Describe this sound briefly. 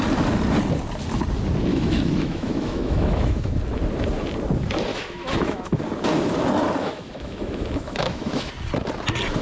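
Wind buffeting a helmet camera's microphone over the rough scrape of a snowboard sliding across snow, with a few sharp knocks.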